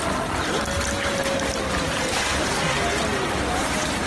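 Bare feet wading and splashing through a shallow foot-washing channel of running water, with a crowd's voices in the background.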